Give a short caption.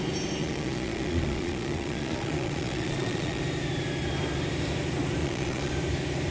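A sharp click as the rotary main-isolator handle on a press brake's electrical cabinet door is turned, over a steady low machine hum with several stacked tones.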